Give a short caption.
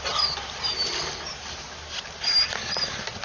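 Young puppies scuffling about on dusty ground.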